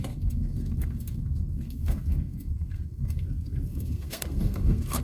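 Car in motion heard from inside the cabin: a steady low road-and-engine rumble, with a few light clicks.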